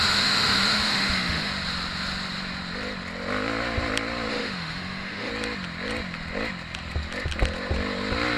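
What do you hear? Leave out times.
Motocross bike engine heard from on board, revving up and down as the rider works the throttle and gears.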